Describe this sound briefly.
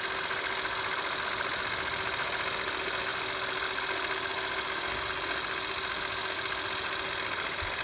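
Paillard Bolex H16 16mm cine camera running on its fully wound clockwork spring motor: a steady mechanical whirr of the drive and film mechanism.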